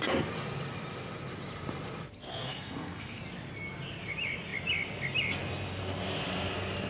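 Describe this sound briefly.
Chopped onions, tomatoes and peppers sizzling in oil in an aluminium pot, while a spoon stirs and scrapes through them with frequent clicks against the metal.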